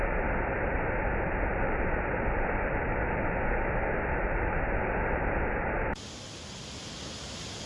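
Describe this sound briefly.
Steady rush of the River Ribble's water pouring over the rock ledges of Stainforth Force waterfall.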